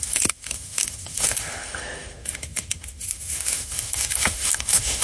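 Dry crackling and irregular sharp clicks from pine cones and twigs on a fallen branch being prodded with a pointed tool.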